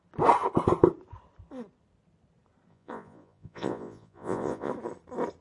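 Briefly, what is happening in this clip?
Plastic squeeze bottle of Fairy washing-up liquid being squeezed upside down, sputtering air and liquid from its nozzle in rough squelching bursts.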